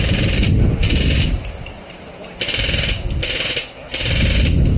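Airsoft electric guns firing short full-auto bursts, about five bursts of roughly half a second each, with a rapid mechanical rattle.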